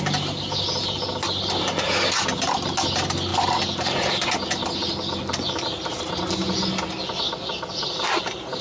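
Small metal bearings clicking and ticking against a steel rod as they are fed into a drilled hole in a wooden branch, in scattered, irregular light taps, with a louder brief sound near the end.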